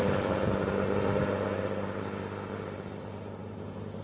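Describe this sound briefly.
Road traffic driving past one vehicle after another.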